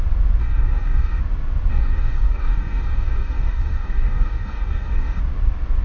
Sound effects > Objects / House appliances
ZOOM WSU-1 vs Bubblebee Windkiller windtest with fan
I am using the ZOOM H5 recorder, first with the ZOOM WSU-1 windjammer, and secondly with the Bubblebee Windkiller. The fan blows directly to the head of the microphone, which lies on a box. I first apply the low setting on the fan, followed by the high setting.
Windkiller, ZOOM